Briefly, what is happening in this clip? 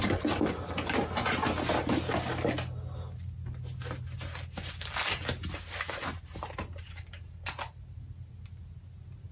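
Unboxing handling sounds: a cardboard box and paper packaging rustled, opened and handled.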